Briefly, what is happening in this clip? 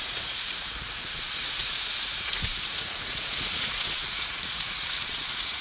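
Raw pig intestines sizzling on a hot flat stone slab over a wood fire.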